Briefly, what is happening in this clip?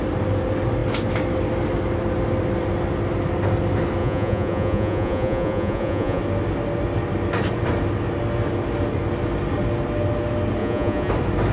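Cab noise of a Siemens EuroSprinter class 120 electric locomotive running with a heavy freight train over a steel truss bridge: a steady rumble with a constant motor whine.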